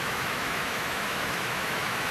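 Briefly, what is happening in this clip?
Steady rushing hiss of a river running high and muddy after rain, growing gradually louder.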